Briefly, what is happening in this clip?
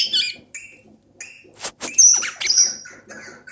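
Eastern rosella parrot giving repeated bursts of fast, laugh-like chattering.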